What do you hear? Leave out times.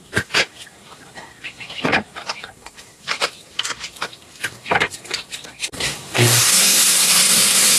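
Hand-adjustment clicks and knocks on a homemade belt sander built from a 1 hp bench grinder.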